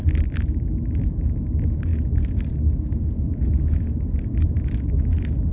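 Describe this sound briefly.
Steady low rumble of a car's cabin, with frequent small clicks and rattles from a plastic toy being handled close to the microphone.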